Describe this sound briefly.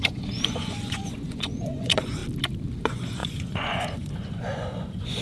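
Close-up eating sounds of a person chewing noodles.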